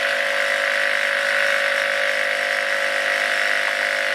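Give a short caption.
Home-built single-coil, single-magnet pulse DC motor running at a steady speed under pulsed drive from its controller: an even hum and whine holding several fixed pitches.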